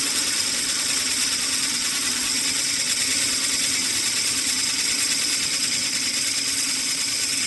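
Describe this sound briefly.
Milling machine drilling into a round metal bar, its motor and spindle running with a steady hum and the bit cutting evenly throughout.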